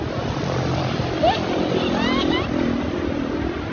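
Outdoor street ambience: a steady low rumble like distant traffic, with a few brief, faint voices rising in pitch near the middle.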